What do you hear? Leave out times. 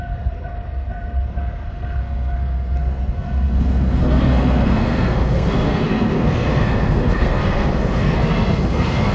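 Container freight wagons rush past at close range with wheel clickety-clack.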